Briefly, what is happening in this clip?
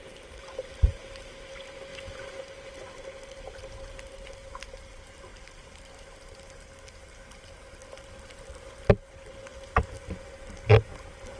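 Underwater sound heard through a GoPro's waterproof housing while snorkelling: a muffled wash of water with scattered sharp knocks and clicks.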